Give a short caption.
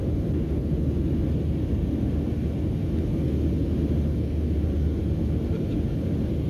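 Steady low rumble of jet engines and rushing air heard inside the cabin of a Southwest Airlines Boeing 737 climbing out after takeoff, with a few faint ticks from the cabin.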